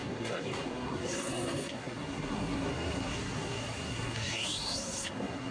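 A blade scoring a red acrylic sheet along a metal straightedge, with two short rising scraping strokes. Under them runs a steady low engine hum.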